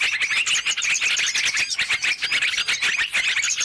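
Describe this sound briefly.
Yellow-vented bulbuls (terucukan) chattering in a dense, unbroken chorus of loud, rapid chirping calls.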